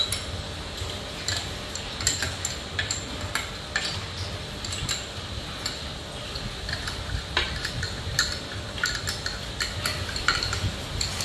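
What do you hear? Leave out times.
Irregular metal clicks and clinks of a combination wrench on the gib bolts of a wood planer's cutterhead as they are turned to fasten the new knife.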